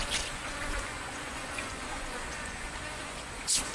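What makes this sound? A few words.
water splash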